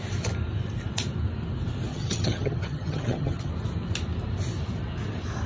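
Handling of felt-tip markers and paper: a short rustle at the start, then a few small clicks, typical of a marker being capped and another uncapped, over a quiet background.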